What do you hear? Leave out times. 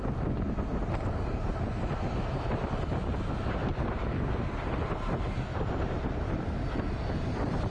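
Steady wind rushing over the microphone of a rider on a moving electric bike, heaviest in the lows.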